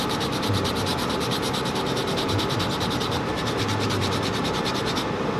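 Quick, even scraping strokes on a small carved wooden lure body, several a second, as its surface is worked down in fine detail, with a brief pause near the end.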